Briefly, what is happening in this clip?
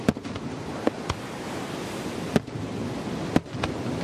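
Aerial fireworks display.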